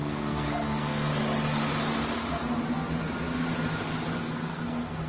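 A Class 170 Turbostar diesel multiple unit passing close by at low speed, its underfloor diesel engines humming steadily over the rumble of the wheels. The engine note shifts slightly in pitch about halfway through.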